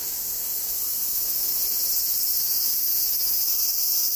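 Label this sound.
cicada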